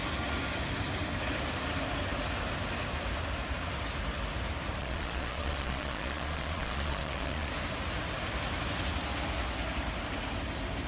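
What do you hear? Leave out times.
Steady low rumble and rushing road noise of a car in motion.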